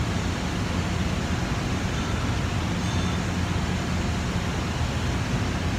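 Laboratory ventilation running: a steady rushing noise of moving air with a low hum underneath.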